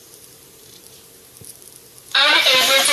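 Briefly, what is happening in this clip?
Robot vacuum starting up after its power button is pressed.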